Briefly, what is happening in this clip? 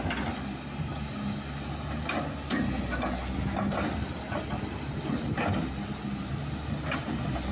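Kobelco hydraulic excavator's diesel engine running steadily under load while it digs soil, with frequent sharp clanks and knocks of the machine at work.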